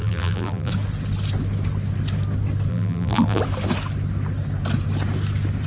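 Steady low wind rumble on the microphone, with scattered faint short cries in the distance. The sound cuts out for a moment near the end.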